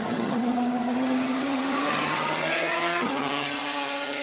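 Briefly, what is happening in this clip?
Open-wheel racing car engine running hard.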